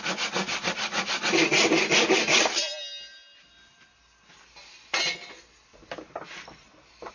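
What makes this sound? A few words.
hand saw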